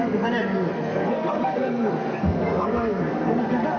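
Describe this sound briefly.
Crowd of listeners' voices talking over one another: a steady, dense babble of many people.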